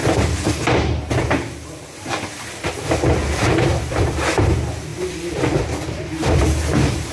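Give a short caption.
Cartons of cup drinking water being unloaded from a truck and set down.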